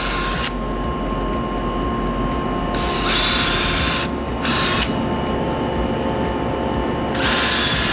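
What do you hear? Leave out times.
Cordless drill boring pilot holes into a polyethylene tank wall: the motor runs steadily.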